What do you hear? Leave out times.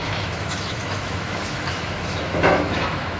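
Hydraulic excavator's diesel engine running steadily while its OSA demolition shear crunches through the building's concrete.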